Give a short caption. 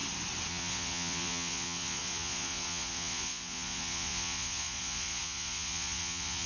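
Washworld High Velocity touchless car wash spraying the car through its high-pressure nozzles.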